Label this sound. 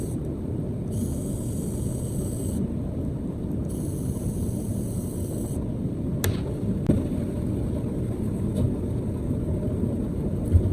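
electric screwdriver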